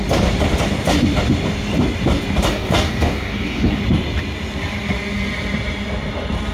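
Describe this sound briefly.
Queensland Rail New Generation Rollingstock electric multiple-unit train passing at speed, its wheels clicking rapidly over the rail joints above a steady rumble.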